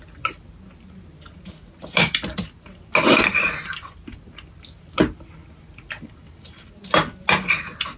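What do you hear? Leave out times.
A person eating ice cream from a spoon, close to the microphone: irregular chewing and mouth sounds, with sharp clicks from the spoon now and then.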